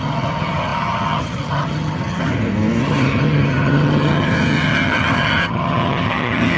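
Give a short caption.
Several classic motocross bikes racing on a dirt track, their engines revving up and falling away as they pass, with overlapping engine notes.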